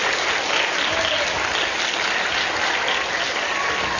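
Audience applauding, a steady clapping.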